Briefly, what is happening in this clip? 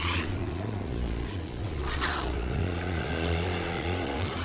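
An engine running steadily.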